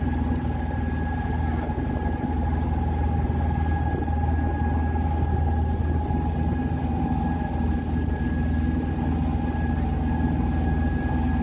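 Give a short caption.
Open tour boat's engine running steadily: a low hum with a steady higher whine over it.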